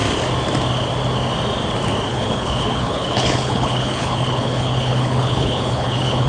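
Night chorus of crickets: a steady, high, slightly pulsing trill that carries on throughout, over a low steady hum, with a couple of faint ticks.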